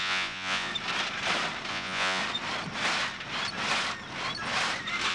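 Gravel being hand-sieved for diamonds: stones rattling in the shaken sieve and pouring through onto the heap, a steady hiss that swells about twice a second with each shake.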